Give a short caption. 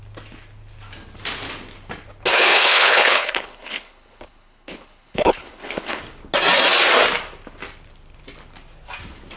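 Shovel scooping dirt off concrete.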